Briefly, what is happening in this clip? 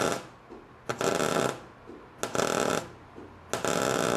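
MIG welder laying a run of short tack welds on steel square tubing.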